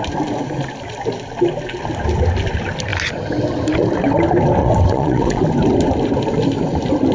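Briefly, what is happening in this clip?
Scuba diver breathing through a regulator underwater, muffled by the camera housing.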